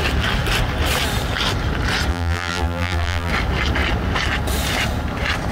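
Light, irregular rustling and scraping from a man doing weighted pull-ups with a stone-filled backpack, over a steady low rumble.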